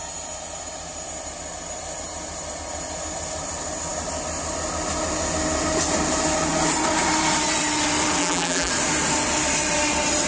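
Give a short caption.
Diesel-hauled passenger train approaching.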